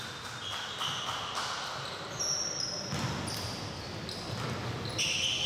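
Basketball game on a gym court: the ball bouncing and sneakers squeaking in short high chirps, with players' voices.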